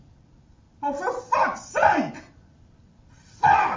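A dog barking, played back over cinema speakers: three quick barks in a row, then one more near the end.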